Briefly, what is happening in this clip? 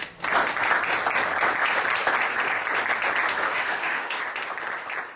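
Audience applauding.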